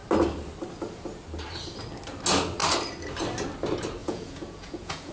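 Scattered clicks and knocks from an air rifle being handled and moved, the loudest a pair of sharp knocks about two and a half seconds in.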